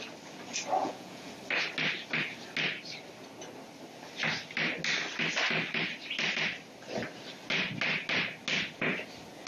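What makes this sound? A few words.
chalk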